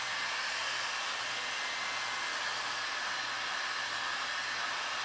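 Handheld electric heat gun running steadily: an even blowing rush with a low motor hum. It is warming the vinyl convertible-top material to make it pliable for stretching.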